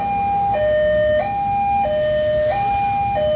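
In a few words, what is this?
level crossing alarm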